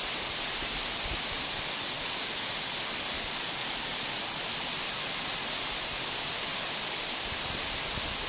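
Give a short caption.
Waterfall rushing in a steady, even roar of falling water.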